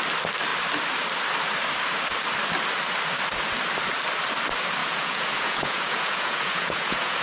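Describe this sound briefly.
Steady rain falling, an even hiss with scattered sharper drop taps.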